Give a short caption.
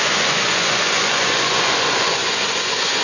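GWR Castle-class 4-6-0 steam locomotive 5043 'Earl of Mount Edgcumbe' and its train approaching and running through a station.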